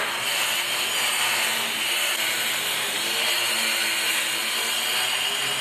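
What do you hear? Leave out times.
Handheld angle grinder cutting grooves into a plastered masonry wall, chasing channels to hide electrical wiring. It runs loud without a break, and its pitch sags and climbs back again and again as the disc bites into the wall and eases off.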